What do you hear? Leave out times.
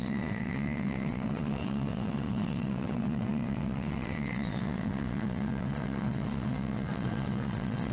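Cabin noise inside a JR Central N700A shinkansen in motion: a steady low rumble and hum, with faint high whining tones that slide in pitch now and then.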